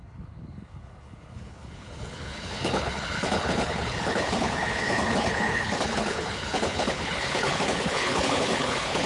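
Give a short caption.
A JR East suburban electric multiple unit approaching and passing close by.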